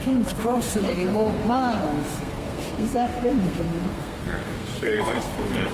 A second recording walking through the Royal Academy Charles I: King and Collector exhibition.
Recorded on a Zoom H2n
Mayfair, London, UK, 7 April 2018, ~11:00